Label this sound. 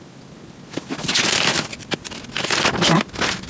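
paper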